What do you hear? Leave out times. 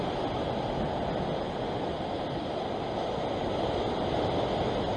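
Ocean swell surging and washing over a rock ledge, with wind buffeting the microphone; the rushing noise swells and eases slowly.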